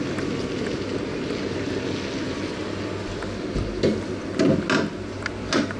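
A steady hiss, then four sharp clinks and knocks about three and a half to five and a half seconds in as a plate is set onto a refrigerator's glass shelf, the second and third close together and the loudest.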